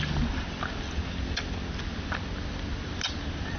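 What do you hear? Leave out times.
Scattered short clicks and snaps from picking and eating small wild red fruits off a leafy branch.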